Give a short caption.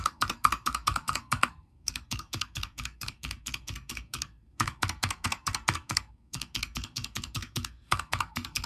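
A clicky Razer optical switch on a Razer Huntsman Quartz keyboard, with its keycap off, pressed rapidly over and over.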